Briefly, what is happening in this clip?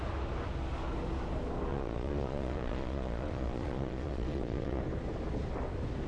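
Steady wind buffeting the microphone aboard a Staten Island Ferry, over a constant low rumble of the ferry's engines and the water.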